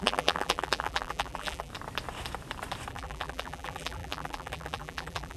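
Aerosol spray-paint can being shaken, its mixing ball rattling in quick, regular clicks to mix the paint before spraying. The rattling gradually grows fainter.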